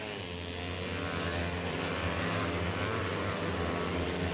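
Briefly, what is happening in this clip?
Small-displacement racing motorcycles passing at full throttle, the engine pitch climbing and dropping again and again as the riders change gear.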